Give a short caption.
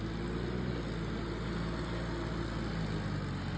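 John Deere 5310 tractor's three-cylinder diesel engine pulling hard under a heavy load through deep mud.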